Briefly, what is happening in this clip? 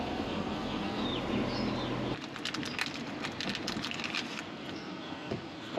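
Gear being handled: sharp knocks and clatter, with long stretches of loud rustling.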